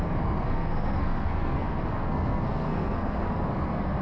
& Dean Keaton, Austin, TX, USA - Storm Drain Under Interstate
Recorded with a pair of DPA 4060s and a Marantz PMD661
11 November 2015, 19:50